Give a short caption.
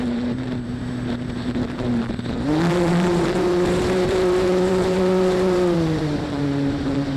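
RC airplane's motor and propeller, heard from a camera on the plane, with wind noise.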